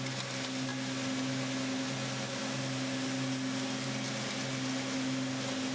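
Circular knitting machine running at speed: a loud, steady mechanical whirr and rattle over a constant low hum.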